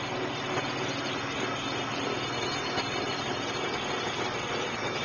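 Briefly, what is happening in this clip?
BMW Z3's 2.5-litre straight-six engine idling steadily, with an extraneous noise in the background of unknown cause that the owner finds loudest near the alternator.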